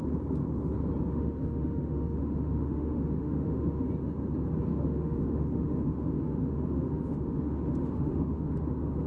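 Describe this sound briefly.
Steady cabin roar of an Airbus A320-214 in flight, the noise of its CFM56 turbofan engines and the airflow heard from a window seat behind the wing, with a faint steady tone above the deep rush. The aircraft is beginning its descent.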